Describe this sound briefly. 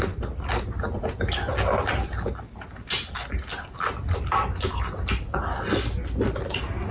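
A person biting and chewing food close to the microphone: irregular short wet clicks and smacks.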